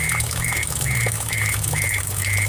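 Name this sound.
mole cricket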